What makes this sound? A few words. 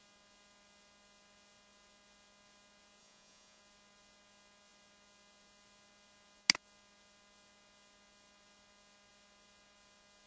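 mouse click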